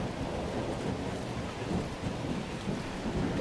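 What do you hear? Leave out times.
Heavy tropical rain pouring steadily, with three long rolls of thunder.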